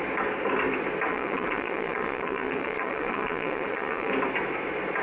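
Sound-equipped model of the class 44 steam locomotive 044 404-2 running light with no train, through its loudspeaker: a steady hiss with soft, regular ticks about two a second.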